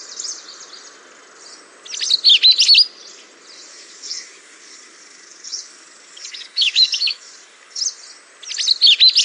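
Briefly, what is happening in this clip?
Songbird chirping.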